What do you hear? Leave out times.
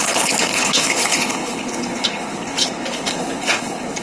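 Cooked chickpeas and their liquid poured into a pan of hot, bubbling curry paste.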